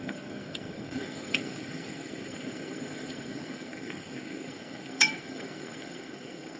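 Broth simmering faintly in a clay pot of udon, with light clicks of chopsticks moving the noodles. One sharp, ringing clink of a utensil against the pot about four and a half seconds in.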